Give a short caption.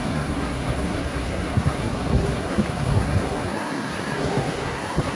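Mountain river rushing over granite boulders and down rocky chutes as white-water rapids: a steady noise of running water throughout.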